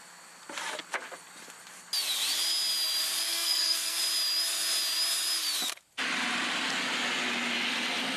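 Cordless drill boring into a wooden board: the motor speeds up about one and a half seconds in, runs steadily with a high whine for about four seconds, then winds down. After a brief break, a steady mechanical running noise with a low hum carries on.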